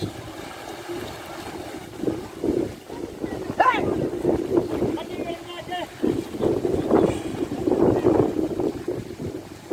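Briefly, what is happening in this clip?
Water sloshing and splashing as a water buffalo and a man swim through a canal, with wind buffeting the microphone and a few brief calls.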